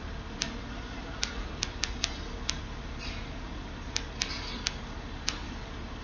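Computer mouse clicking: about a dozen short, sharp clicks at irregular spacing, over a faint steady hum.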